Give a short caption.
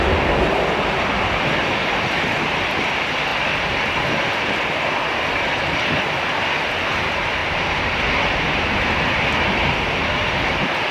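Boeing 737-400's CFM56 turbofan engines running at low thrust while taxiing: a steady jet whine and rush.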